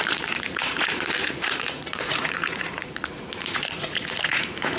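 Crinkling of a shiny plastic toy blind bag as fingers open it and work it apart: an uneven run of sharp, crisp crackles.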